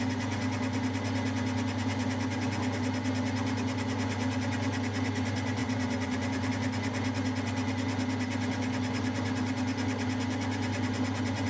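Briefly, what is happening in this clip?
Milling machine spindle running as a 60-degree dovetail cutter takes a steady cut along the ways of a lathe bed, a continuous even machining sound.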